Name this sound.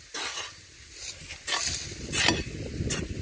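hoe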